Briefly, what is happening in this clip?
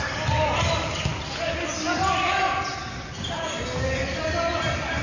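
Basketball dribbled and bouncing on a hardwood court at intervals, with players' and spectators' voices and calls going on throughout, echoing in a large hall.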